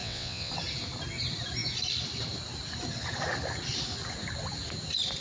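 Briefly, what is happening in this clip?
Outdoor ambience of insects droning steadily in a high pitch, with scattered bird chirps and calls.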